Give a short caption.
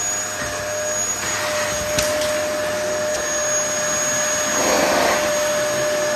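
Dyson DC08 cylinder vacuum cleaner running steadily with a constant whine, its turbine floor head, which has stopped working, being pushed over carpet. A few brief crackles now and then.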